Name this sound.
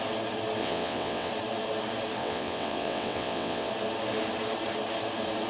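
airbrush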